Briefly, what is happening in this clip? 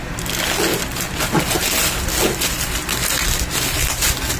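Black plastic courier bag crinkling and rustling as it is cut open with scissors and pulled apart by hand, with irregular sharp clicks and crackles.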